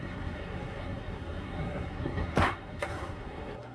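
A car's engine running in a garage, with a sharp loud knock about two and a half seconds in and a lighter knock half a second later; the sound cuts off abruptly just before the end.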